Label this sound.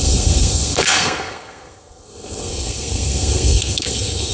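revolver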